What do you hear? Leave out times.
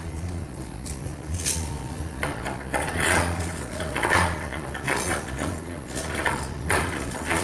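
Keys jangling with a series of sharp clicks and knocks from a door being handled, over a steady low hum.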